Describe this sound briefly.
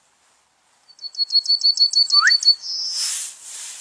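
Yellowhammer singing.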